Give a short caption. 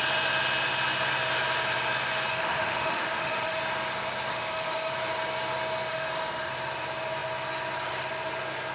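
Distant Norfolk Southern diesel-electric locomotives working hard upgrade with a heavy coal train.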